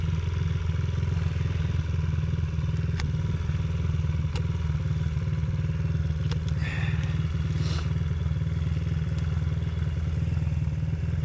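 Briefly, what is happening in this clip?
A small motorcycle engine running steadily at low revs, with scattered crackling and scraping of roots and soil being pulled out of the dirt.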